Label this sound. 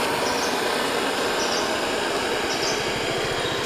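traffic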